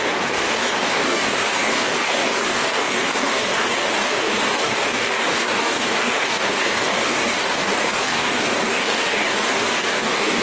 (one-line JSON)
{"title": "Lost Maples State Park, TX, USA - Lost Maples Rocky Rivulet", "date": "2015-10-25 22:00:00", "description": "Recorded with a pair of DPA 4060s into a Marantz PMD661", "latitude": "29.83", "longitude": "-99.59", "altitude": "592", "timezone": "America/Chicago"}